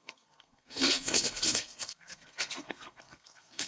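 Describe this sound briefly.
Close-up crunching and chewing of sauced, deep-fried skewer pieces bitten off the stick.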